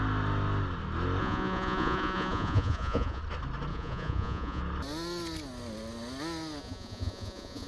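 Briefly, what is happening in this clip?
Turbo Polaris RZR side-by-side engine revving up and down over and over as it is driven off-road.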